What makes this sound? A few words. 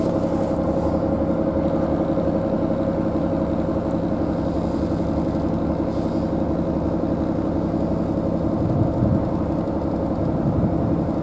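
engine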